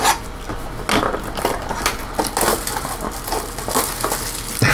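Trading-card packaging being handled: crinkling and rustling of plastic wrap and cardboard, mostly in the middle, with a few short light knocks of boxes being moved.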